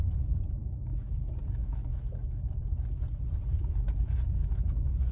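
Car cabin noise while driving slowly on a rough dirt track: a steady low rumble of engine and tyres, with a few faint knocks from the bumps.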